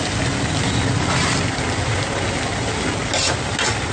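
A steady low hum with three short clatters near the end: a metal spoon knocking against an aluminium pot as cooked whole masoor lentil masala is spooned onto rice.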